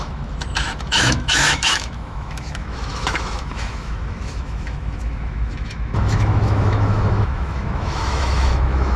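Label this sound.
power tool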